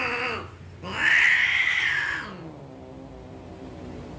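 Female Persian cat's mating cry: one yowl dies away just under a second in, then a second, louder and longer yowl starts about a second in. This is the scream a queen gives at penetration.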